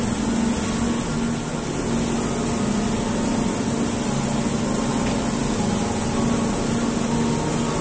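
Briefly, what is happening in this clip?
Steady machine hum, with a few sharp knocks and clacks.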